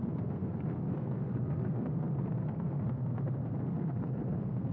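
Saturn V rocket's five F-1 first-stage engines at liftoff: a loud, steady, crackling rumble, heaviest in the low end.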